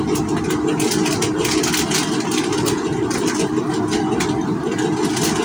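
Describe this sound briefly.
Crinkling and clicking of plastic sachet strips being handled and hung on the wall, over a steady low hum.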